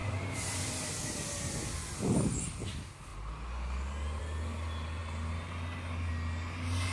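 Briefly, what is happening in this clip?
Side-loader garbage truck's diesel engine running and revving up in spells, with a few short sharp air-brake hisses, as the truck works at the kerb and pulls away.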